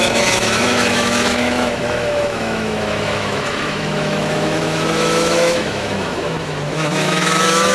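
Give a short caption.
Spec E30 BMW race car's 2.5-litre straight-six heard from inside the cockpit at racing speed, its note rising and falling with throttle and gear changes.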